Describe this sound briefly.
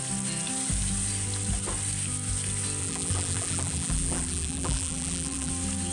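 Garlic, lemongrass and ginger sizzling steadily in hot oil in a non-stick wok, stirred with a wooden spatula that now and then scrapes and taps against the pan.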